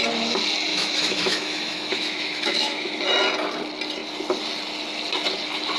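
Chicken pieces frying and sizzling in a thick curry in a granite-coated frying pan while a spatula stirs them, scraping and knocking against the pan a handful of times. A steady low hum runs underneath.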